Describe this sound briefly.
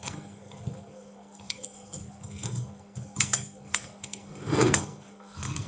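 Scattered light clicks and knocks of an aluminium heatsink and circuit board being handled and fitted together.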